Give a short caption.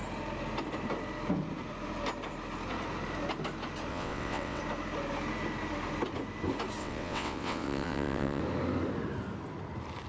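Automated side-loader garbage truck running, its engine revving and the hydraulic lifting arm whining up and down as it raises, tips and lowers a wheelie bin, with scattered clunks and short air hisses.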